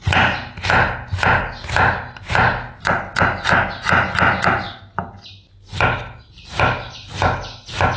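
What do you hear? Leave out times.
Chef's knife slicing a peeled raw potato into sticks on a wooden cutting board, each stroke a crisp cut ending in a knock on the board.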